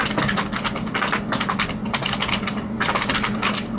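Computer keyboard being typed on: a quick, irregular run of key clicks as a line of code is entered.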